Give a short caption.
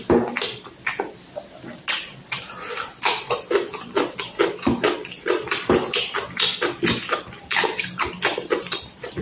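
Eating by hand: fingers squishing and mixing rice into chicken liver curry on a plate, with chewing and lip-smacking, heard as a run of irregular soft wet clicks and squelches.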